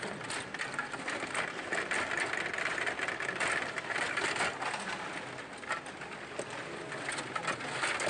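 Stiga table hockey game in play: a busy, continuous clatter of metal control rods being pushed, pulled and spun, with plastic players knocking the puck and the boards. It eases a little about two-thirds of the way through and picks up again near the end.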